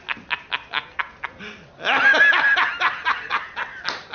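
A man laughing hard in quick, staccato 'ha-ha-ha' pulses, about five a second. About two seconds in it breaks into a louder, higher cackle, then goes back to rapid pulses that fade out near the end.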